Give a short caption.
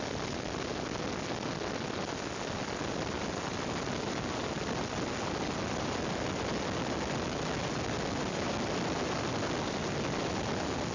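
Loud, steady rush of wind on the microphone over a running racing vehicle's engine, with no distinct pitch changes or gear shifts standing out.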